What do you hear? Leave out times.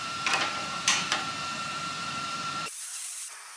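Metal-fabrication sounds in short, abruptly cut segments: the crackle and hiss of MIG welding on steel, rubbing and grinding of metal, and clanks of steel parts being handled.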